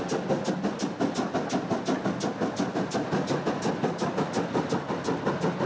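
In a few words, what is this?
steam locomotive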